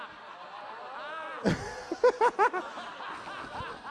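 Laughter: a man's laugh in about four quick, loud bursts a little past halfway, over a low murmur of audience laughter and chatter.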